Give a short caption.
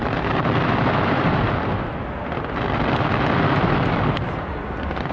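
Fireworks going off in a dense, continuous barrage.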